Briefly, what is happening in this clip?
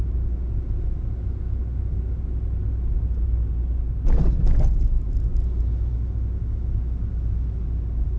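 Car road rumble heard through a windshield dashcam's microphone inside the cabin.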